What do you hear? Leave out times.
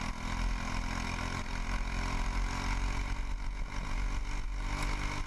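Racing kart's single-cylinder engine running hard under load, its revs rising and falling through the corners.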